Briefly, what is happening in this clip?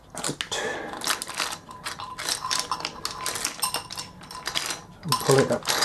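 Steel engine parts clinking and rattling against an aluminium motorcycle engine case as they are handled, including a loose steel roller chain being lifted off. The clinks are irregular and come thick throughout.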